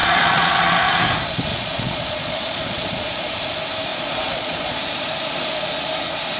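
Steam hissing from the standing GWR steam locomotive 2999 "Lady of Legend". About a second in it cuts to a quieter, steady hiss as the tender is filled from the water crane.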